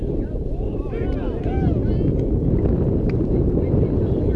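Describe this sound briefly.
Wind buffeting the microphone, a steady low rumble.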